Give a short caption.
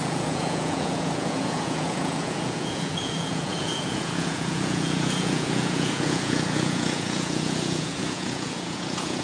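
A steady low engine hum over background hiss.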